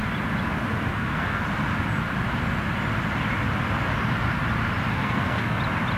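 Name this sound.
ambient noise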